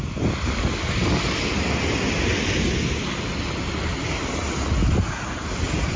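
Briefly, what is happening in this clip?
Small sea waves breaking and washing up a sandy shore, with wind rumbling on the microphone.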